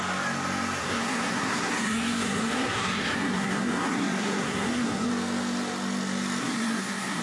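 A vehicle engine running steadily, with a rushing sound that swells and fades about one and a half to three and a half seconds in.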